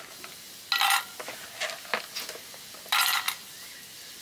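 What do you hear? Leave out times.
Metal pots and utensils clattering.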